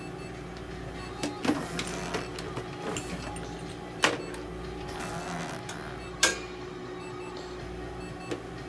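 A steady electrical hum from running equipment, with three short, sharp clicks spread through it.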